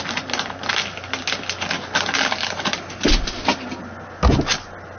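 Plastic bait packaging crinkling and rustling as it is handled. Then two dull thumps, about three seconds in and a second and a half later, the second the loudest.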